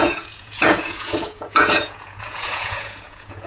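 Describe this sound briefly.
Steel spatula scraping and knocking against an iron tawa as it presses a sandwich toasting in ghee, about eight short irregular strokes, over a faint sizzle.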